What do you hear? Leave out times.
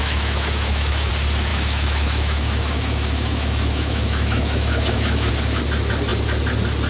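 Tractor-driven wheat thresher running under load: the Swaraj 855 FE's three-cylinder diesel engine drones steadily as it turns the Matharu thresher's drum and fan, over a constant hiss of straw and chaff being blown through the machine.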